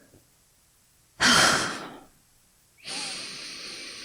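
A woman's breathy sigh about one and a half seconds in, fading away, then a longer, quieter breath near the end: a relieved sigh as she settles into a long-awaited hug.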